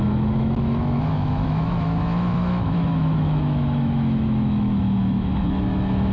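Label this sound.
race car engine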